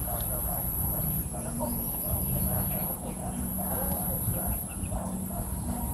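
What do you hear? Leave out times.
Rural field ambience: a steady high-pitched insect drone.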